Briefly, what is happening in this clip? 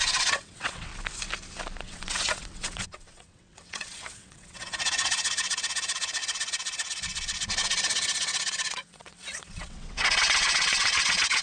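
Bow saw cutting through a round wooden pole.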